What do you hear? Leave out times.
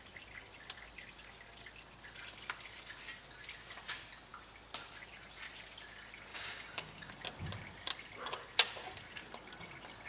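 Used CVT fluid dripping and trickling from the transmission's drain hole into a drain pan.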